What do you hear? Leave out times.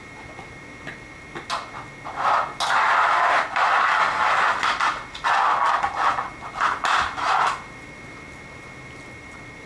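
Puppy mouthing and biting a plastic dog bowl.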